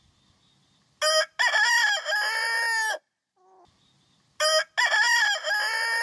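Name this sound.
rooster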